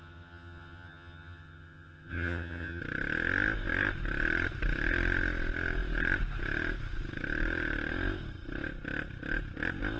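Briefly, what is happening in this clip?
Honda CRF150F dirt bike's single-cylinder four-stroke engine running under way, its revs rising and falling with the throttle.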